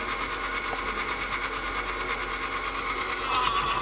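Small brushed DC motor with a flywheel running with a steady whir. About three and a half seconds in it turns louder and rougher as a hand grips it and loads it, the load that raises its current draw.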